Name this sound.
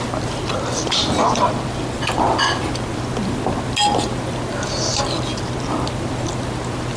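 chewing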